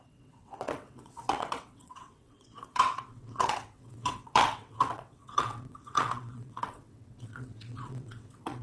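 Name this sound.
chewing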